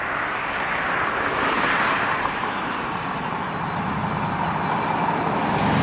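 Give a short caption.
Narrow-gauge Baldwin steam locomotive approaching with its train, its whistle sounding over the steady noise of the moving train.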